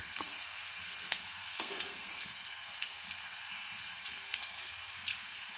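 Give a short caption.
Spring rolls frying in hot oil in an iron kadai: a steady sizzle with irregular, sharp crackling pops.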